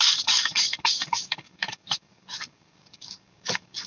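Several quick spritzes from a small Tattered Angels Glimmer Mist pump spray bottle, short hisses in rapid succession that stop about one and a half seconds in, with one more faint burst near the end.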